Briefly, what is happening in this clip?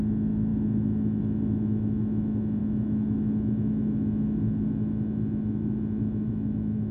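Steady drone of an Airbus A330's engines heard inside the passenger cabin: a strong, even hum over a low rumble of engine and airflow noise.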